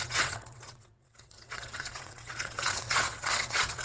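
Clear plastic bag crinkling and rustling as it is handled, in irregular crackles with a short pause about a second in.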